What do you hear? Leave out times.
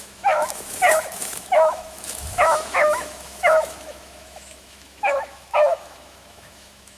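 A pack of beagles baying on a rabbit's line: many short, overlapping bays in quick clusters.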